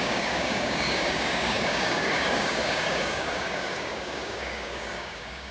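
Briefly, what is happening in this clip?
An Indian Railways express train's passenger coaches passing at speed.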